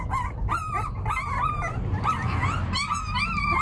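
Very young, unweaned puppies crying in a continuous run of short, high-pitched whines and yelps, some overlapping: hungry pups at syringe-feeding time.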